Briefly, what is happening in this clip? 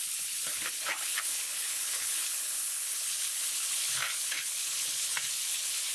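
Sliced shallots and dried red chillies frying in a large metal pot.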